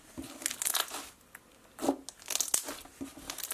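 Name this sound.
slime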